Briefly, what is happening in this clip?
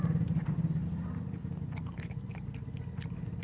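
A motor vehicle passing close by.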